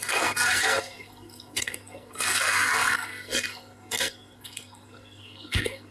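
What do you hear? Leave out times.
Spoon scraping and knocking against a plate as fried paneer cubes are pushed off it into the gravy in the pan. It comes as irregular short scrapes and clicks.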